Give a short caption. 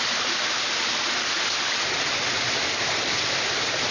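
Steady rushing sound of water.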